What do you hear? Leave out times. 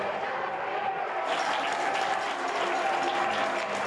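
Football stadium crowd cheering and applauding a goal.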